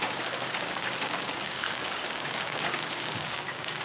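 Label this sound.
rain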